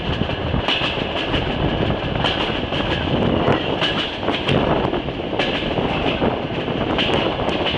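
Passenger train running along the track, heard at an open carriage window: a steady rumble of wheels on rails with scattered clicks, and a high squeal that swells and fades every second or two.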